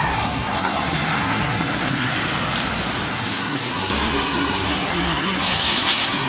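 A steady rushing noise with a low rumble underneath, holding at an even level.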